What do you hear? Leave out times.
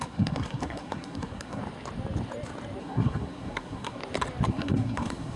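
A horse's hoofbeats: a scatter of short, uneven knocks, with faint voices behind.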